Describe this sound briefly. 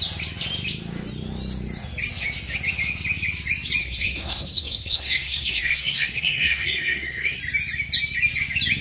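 Many caged cocak hijau (green leafbirds) singing at once: a dense, unbroken chorus of rapid chirps and trills.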